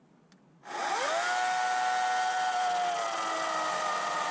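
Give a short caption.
Oregon CS300 cordless electric chainsaw cutting hardwood logs in three runs with short pauses, its motor whine dropping and wavering in pitch as the chain bites into the wood.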